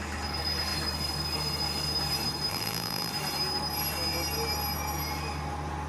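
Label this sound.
train wheels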